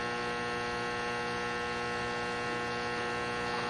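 Steady electrical mains hum with a stack of even overtones, low in level and unchanging; the gentle pinching of the soft clay makes no sound that stands out above it.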